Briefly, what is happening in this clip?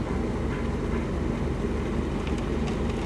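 Diesel engines of a Komatsu excavator and a concrete mixer truck running together, a steady low drone.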